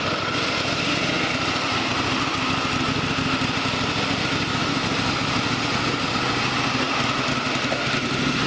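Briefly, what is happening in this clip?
WerkMaster Titan XT propane-powered concrete floor grinder running with a steady engine hum as it grinds old concrete, stripping carpet glue and thinset with its PCD tooling.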